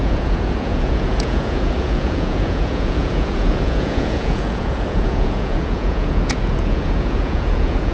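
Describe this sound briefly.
Steady rushing roar of white water pouring below a river dam, with a low rumble of wind on the microphone.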